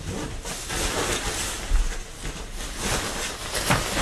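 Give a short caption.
Rustling of a sleeping bag's windproof, waterproof shell fabric as a man lies inside it, zips it up and pulls it around himself, with a few sharper rustles.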